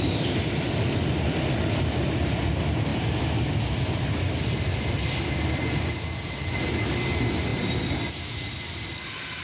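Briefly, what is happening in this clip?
R68 subway train pulling into an underground station.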